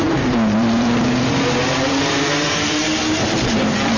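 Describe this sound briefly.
BMW E30 race car's inline-six engine heard from inside the car at a standing start.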